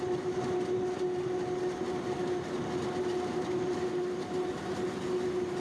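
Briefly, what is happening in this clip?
Claas Jaguar 990 forage harvester, with its MAN V12 engine under load, chopping standing corn and blowing it into a trailer. It runs steadily with a constant droning tone, mixed with the engine of a John Deere tractor keeping pace alongside.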